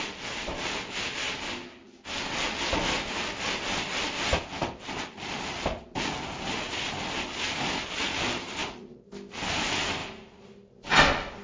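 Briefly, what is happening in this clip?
A long straightedge dragged back and forth over a bed of damp sand-and-cement mortar: gritty scraping in long strokes with short pauses, screeding the mortar bed level.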